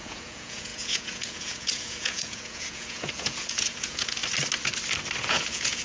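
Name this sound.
paper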